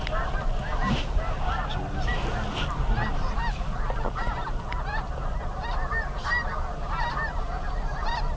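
A flock of snow geese calling: many short, high honks overlapping with one another, over a low wind rumble on the microphone.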